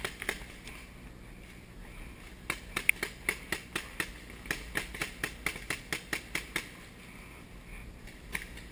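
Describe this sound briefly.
Paintball markers firing across the field: scattered sharp pops.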